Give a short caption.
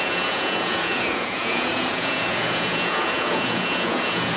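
Jakmister 700 W handheld electric air blower running at full speed while blowing dust off a wooden dressing table: a steady rush of air over a high motor whine.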